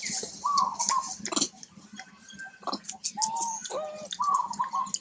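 Baby long-tailed macaque calling: several short, faint coos that rise and fall, with a few sharp clicks in between.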